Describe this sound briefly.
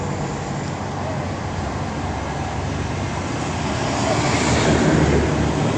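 Road traffic passing: a steady hum of vehicles.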